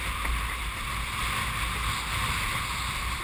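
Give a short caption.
Steady rush of wind and water as a windsurf board sails along, with wind buffeting the microphone as a low rumble.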